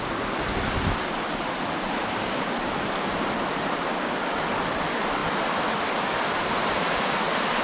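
Shallow, fast river rushing steadily over rocky rapids.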